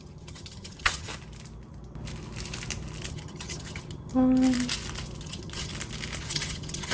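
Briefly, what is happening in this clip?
Thin plastic film wrapper of a Korean triangle kimbap (samgak kimbap) crinkling and rustling as it is peeled and pulled apart by hand, with scattered sharp crackles.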